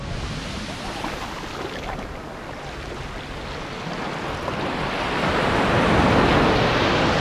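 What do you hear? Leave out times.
Small waves breaking and washing up a sandy beach.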